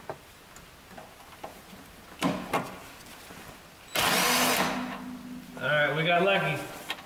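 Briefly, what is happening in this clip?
Sharp metal clicks of a socket on a long extension being worked on a rusted shock absorber top nut.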